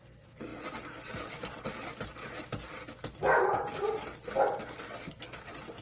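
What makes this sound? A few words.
dog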